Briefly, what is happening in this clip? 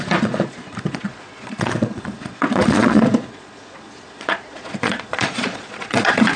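Fresh birch and aspen bolete mushrooms tumbling out of a small bucket into an empty plastic basin, in about six irregular bursts of soft knocks and clatter as the bucket is tipped and shaken.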